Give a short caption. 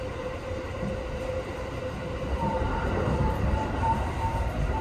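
Sunrise Express sleeper train running, heard from inside the carriage: a steady low rumble of wheels on track with a steady hum.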